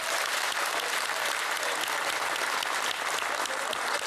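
Applause from a chamber full of parliamentarians: dense, steady clapping from many hands that greets an election result just announced.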